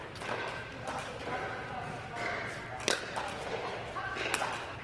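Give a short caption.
Pickleball rally on an indoor court: repeated sharp pops of paddles striking the hollow plastic ball and the ball bouncing on the hard court, echoing in a large hall. A few short rising squeaks of shoes on the court come in between, over a background of voices.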